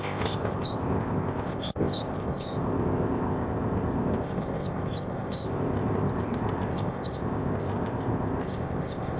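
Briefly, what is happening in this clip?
Small birds chirping in quick, high clusters of short notes over a steady background hiss.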